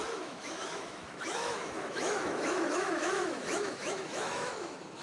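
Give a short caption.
Traxxas X-Maxx 8S RC monster truck's stock 1200 kV Velineon brushless motor and drivetrain whining, the pitch rising and falling over and over with the throttle as it drifts with its tyres spinning on ice and snow.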